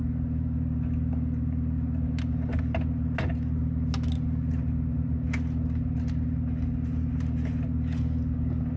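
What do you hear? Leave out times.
Wire stripper and fingers working small insulated wires.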